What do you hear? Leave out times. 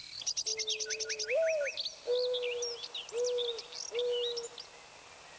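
Birdsong ambience.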